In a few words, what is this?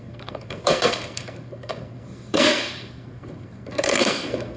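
toy pieces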